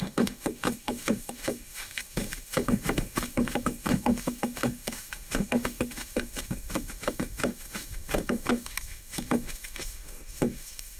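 Two heavy steel cleavers (Iranian satoor) chopping by hand on a wooden block, about three or four quick knocks a second, mincing lamb and beef shoulder with onion for kebab bonab. The chopping stops shortly before the end.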